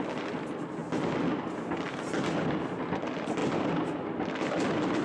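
Many aerial fireworks shells bursting at once: a dense, unbroken run of overlapping bangs and crackles.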